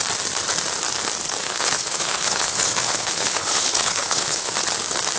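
Lit dynamite fuse burning: a steady sizzling hiss with many small crackles, starting suddenly and running evenly.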